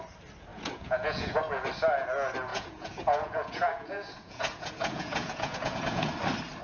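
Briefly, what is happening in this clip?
Steam traction engine working hard under a heavy pulling load, its exhaust beating in a string of sharp chuffs, with people talking nearby.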